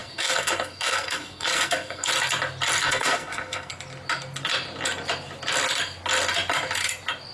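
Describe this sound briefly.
Ratchet wrench clicking in rapid runs as a split-ring socket unscrews the threaded ball joint split ring from a Dana 30 steering knuckle.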